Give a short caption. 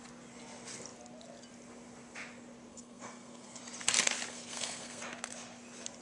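Plastic bag of shredded cheese crinkling in several irregular bursts as handfuls are pulled out and sprinkled over a bowl of beaten eggs. A faint steady hum runs underneath.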